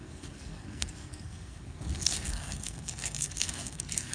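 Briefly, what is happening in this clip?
A spatula mashing and scraping butter into icing sugar and black sesame powder against the sides of a glass measuring jug.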